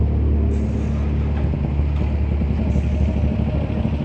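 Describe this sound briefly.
An engine running steadily as a low drone.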